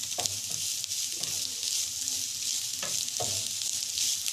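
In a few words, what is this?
frying food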